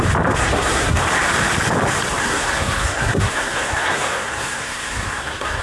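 Wind rushing over the microphone while skiing downhill, with skis hissing and scraping over groomed snow in a few short surges, easing off a little toward the end.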